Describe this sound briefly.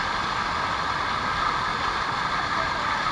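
Shallow water of a waterfall rushing steadily over rock.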